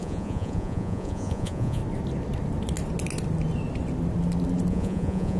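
Domestic cat chewing dry kibble, small irregular crunches with a few sharper cracks about two and a half seconds in.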